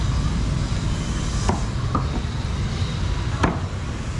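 Outdoor market ambience: a steady low rumble with a handful of sharp knocks or clacks scattered through it.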